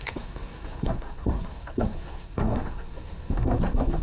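Dry-erase marker writing on a whiteboard: a few separate taps and short strokes, then a quicker run of short strokes near the end as dashes are drawn.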